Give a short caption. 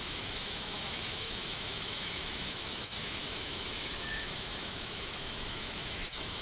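Forest ambience: a steady, high-pitched insect drone.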